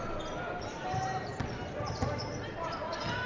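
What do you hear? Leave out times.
A basketball being dribbled on a hardwood court, a series of faint thumps, under a low murmur of arena crowd voices.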